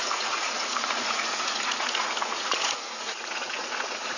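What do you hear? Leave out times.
Catfish pieces coated in Frank's hot sauce and flour deep-frying in hot oil: a dense, steady sizzle full of small crackles and pops.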